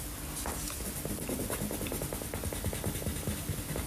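A pink marker scratching over paper in quick back-and-forth colouring strokes, about ten a second, after a single tap of the tip on the page.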